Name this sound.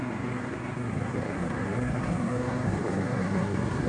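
lawn mower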